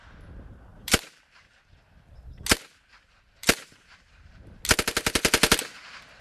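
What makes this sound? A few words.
submachine gun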